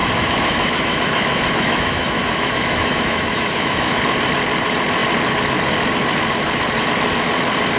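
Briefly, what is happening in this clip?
John Deere 7420 tractor's engine running steadily under load while its high-dump wagon tips ear corn into a gravity box.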